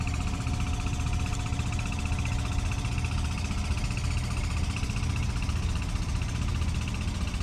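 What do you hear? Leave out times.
A river passenger launch's engine running steadily, heard on board while under way: a constant low drone with an even throb.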